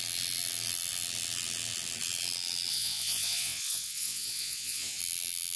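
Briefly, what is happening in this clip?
Coil tattoo machine buzzing steadily as the needle works ink into skin.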